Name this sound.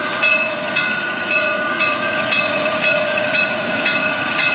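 locomotive bell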